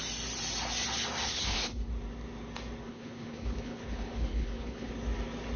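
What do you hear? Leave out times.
Compressed-air blow gun blasting water off a car's paint.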